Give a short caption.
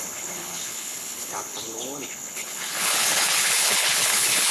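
Insects buzzing steadily at one high pitch, with a few faint twig snaps.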